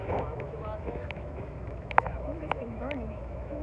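Indistinct voices of people talking over the steady low hum of an idling boat engine, with a few sharp clicks or knocks about halfway through.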